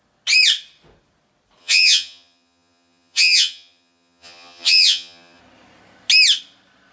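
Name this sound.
parrot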